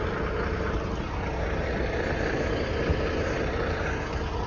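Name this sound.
diesel engine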